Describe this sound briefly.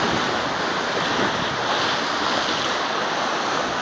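Stormy sea: waves breaking and washing in.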